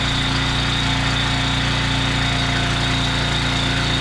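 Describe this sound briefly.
Honda GX390 single-cylinder four-stroke engine running a pressure washer's triplex plunger pump at steady speed.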